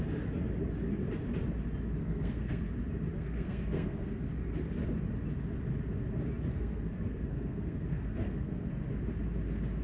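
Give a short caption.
A Class 104 diesel multiple unit under way, heard from the driving cab: the steady drone of its underfloor diesel engines and running gear, with the wheels clicking over the track now and then.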